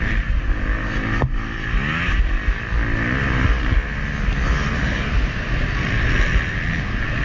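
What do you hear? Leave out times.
Motocross dirt bike engine revving up and dropping back again and again as it is ridden hard around the track, with wind rumbling on the onboard camera's microphone.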